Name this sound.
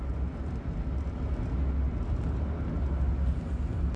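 vehicle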